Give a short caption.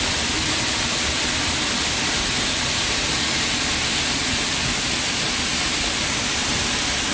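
The Sgwd yr Eira waterfall's curtain of water falling onto rock, heard close up: a steady, loud hiss of falling water.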